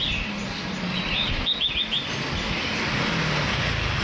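Caged songbirds chirping: a short chirp near the start, then a quick run of four short chirps about halfway through. Street traffic noise underneath grows louder near the end.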